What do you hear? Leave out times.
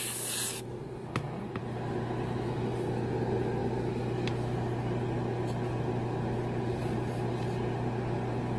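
Airbrush spraying paint: a few short hissing bursts.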